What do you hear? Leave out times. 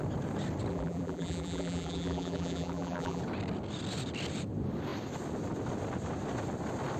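Wind rushing hard over the microphone from a moving pickup truck, with the truck's road and engine noise beneath.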